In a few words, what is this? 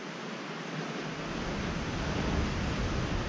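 surf and wind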